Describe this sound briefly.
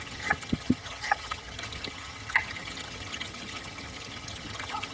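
Chef's knife slicing and chopping an onion on a wooden cutting board.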